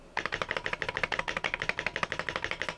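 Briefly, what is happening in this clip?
Typing on a stock Keychron Q1 aluminium mechanical keyboard with Tecsee Ice Candy linear switches and PBT keycaps. First come a few separate key presses.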